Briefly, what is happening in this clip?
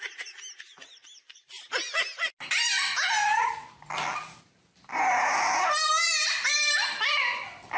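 Puppies yipping and whining, with a few short barks.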